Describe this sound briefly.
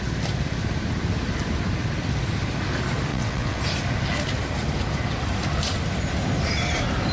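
Road traffic running by.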